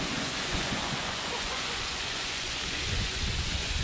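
Water spraying and pouring down onto a wet wooden deck in a steady, heavy rush, like a downpour.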